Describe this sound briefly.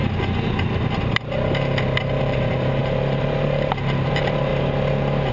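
Polaris RZR XP 900 side-by-side's parallel-twin engine running while driving over a rough gravel trail.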